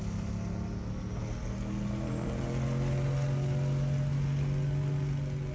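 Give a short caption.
Turbocharged LS V8 truck engine heard from inside the cab while driving on the highway. The engine note pulls and holds under load.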